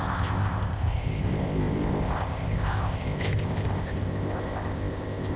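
Small step-through motorbike engine running steadily while riding, with wind rushing over the microphone.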